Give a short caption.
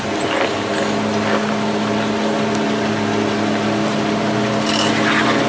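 Jeep Wrangler engine running low and steady as the Jeep crawls slowly over rocks.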